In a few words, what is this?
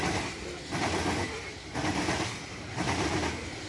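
freight train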